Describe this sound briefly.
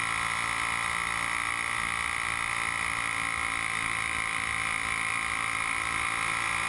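Briggs & Stratton Raptor flathead kart engine running hard at high revs under racing load, heard onboard. Its pitch dips slightly and climbs back a few times as the kart goes through the turns of the oval.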